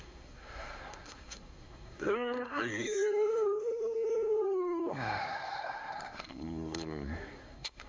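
A man's long, drawn-out cry held for about three seconds, then a shorter falling groan: an angler's dismay as a hooked chub comes off the line.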